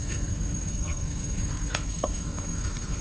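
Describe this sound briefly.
A Hamiltonstovare puppy and a labradoodle playing over a chew, with small scattered clicks and scuffles of mouths and paws over a low steady rumble.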